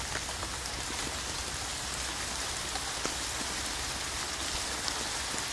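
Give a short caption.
Steady rainfall.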